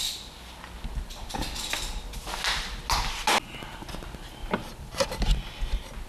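Metal parts and fittings in a car's engine bay being handled: several sharp clicks and knocks, the loudest about halfway through.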